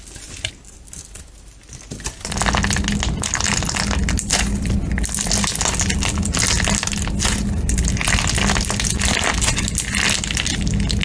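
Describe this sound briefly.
A knife cutting and scraping a bar of soap, a dry scratchy scrape with each stroke and pauses between strokes.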